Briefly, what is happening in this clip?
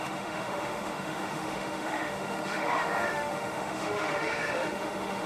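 Background chatter of passengers over a steady low hum.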